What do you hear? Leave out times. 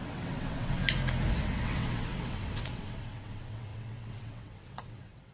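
Spring-loaded desoldering pump (solder sucker) snapping as its plunger is released to draw molten solder off the USB port's joints.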